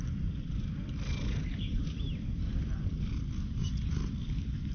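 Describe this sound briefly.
A cat purring as it is petted: a steady low rumble.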